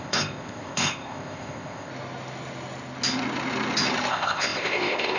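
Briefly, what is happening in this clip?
Manual lathe running with a twist drill boring into a spinning metal workpiece.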